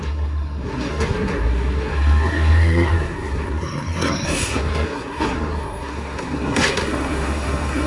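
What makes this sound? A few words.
garbage truck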